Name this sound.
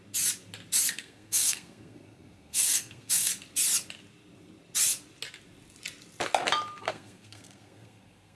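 spray can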